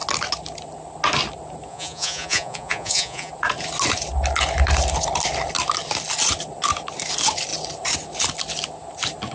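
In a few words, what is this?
slime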